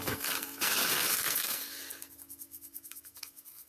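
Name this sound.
fabric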